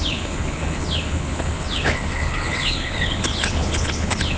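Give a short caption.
Birds calling with quick, repeated downward-sweeping chirps, over a steady low rumble, with scattered clicks and scrapes of a small tool digging into soil.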